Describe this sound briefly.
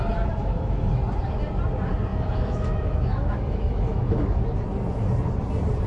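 Singapore MRT train in motion, heard from inside the carriage: a steady low rumble of wheels on rail with a steady hum in several tones from the drive.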